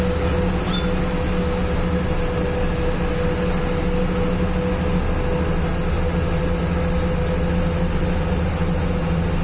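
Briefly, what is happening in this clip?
Steady engine and road noise heard from the driver's cabin of a non-AC sleeper bus running at speed on the expressway.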